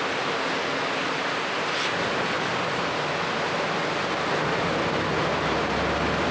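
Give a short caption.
Typhoon storm.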